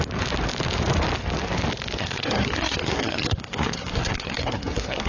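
Strong tropical-storm wind gusting and buffeting the microphone, with rain falling.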